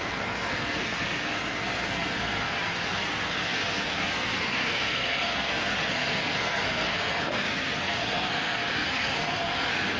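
Sheep-shearing handpiece, driven by an overhead motor, running steadily as its four-tooth cutter slides back and forth over the comb through a sheep's fleece. A short click comes about three-quarters of the way through.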